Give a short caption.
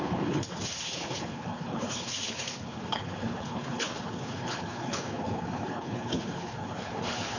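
Restaurant kitchen at work: repeated clinks and knocks of metal utensils against bowls and pots over a steady hum.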